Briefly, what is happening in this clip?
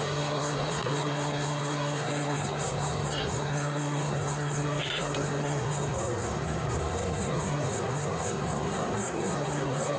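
Insects trilling steadily in a fast, high-pitched pulse from the swamp.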